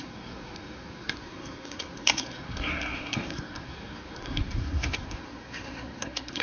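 Utility knife cutting and scraping through layers of tape on a small cardboard package, with scattered small clicks and a louder scrape and sharp click near the end.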